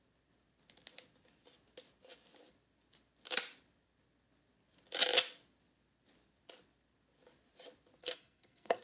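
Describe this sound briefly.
Duct tape being pulled, torn and pressed onto a plastic jug: a few short ripping sounds.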